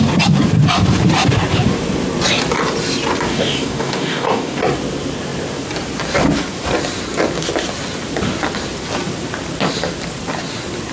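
A Shih Tzu moving on carpet and nosing at a fleece blanket: scattered soft thumps, rustles and short clicks, with a denser cluster of low thumps in the first second or so.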